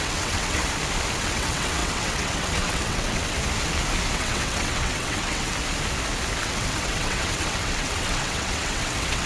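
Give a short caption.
Fountain water falling and splashing steadily, an even hiss of water with no breaks or changes.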